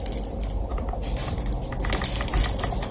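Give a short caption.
Pet red squirrel handling and biting a walnut in its shell: faint, quick clicks and scratches of teeth and claws on the hard shell.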